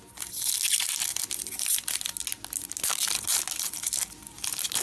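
Foil wrapper of a Pokémon card booster pack crinkling and tearing as it is ripped open. It is a dense run of crackles, with sharper snaps near the middle and near the end.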